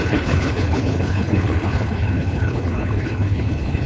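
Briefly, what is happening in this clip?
BNSF double-stack freight train of well cars loaded with waste containers rolling past a grade crossing: a steady rumble of wheels on rail with clickety-clack over the joints. A grade-crossing bell rings over it.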